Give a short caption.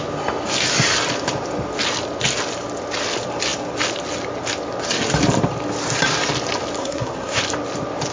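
Plastic spatula stirring and tossing noodles in a nonstick frying pan.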